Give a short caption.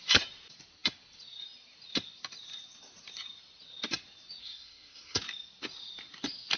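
A metal digging bar and a narrow long-handled spade strike and scrape into stony soil while digging out a post hole.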